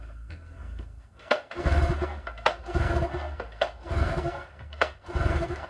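Yamaha outboard engine under test after repair, running with a steady low hum and rising in four short, loud bursts about a second apart.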